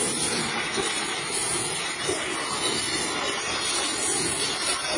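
Pressure washer lance spraying a jet of water against a truck's metal rear doors, a steady hiss.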